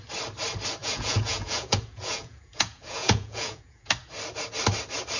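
Voron 0.2 X gantry pushed back and forth by hand on its miniature linear rails, a gritty sliding rub from the rail carriages in repeated strokes, with several sharp clicks along the way. It runs freely, without binding.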